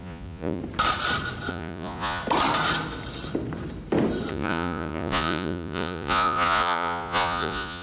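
Fencing blades striking one another in a dozen or so irregular clashes, several leaving a short metallic ring, mixed with thuds that fit feet stamping on the floor.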